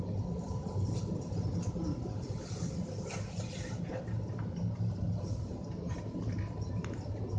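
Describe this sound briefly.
Cab interior of a CNR electric multiple unit running along the track: a steady rumble of the moving train, with scattered clicks and a faint steady high tone.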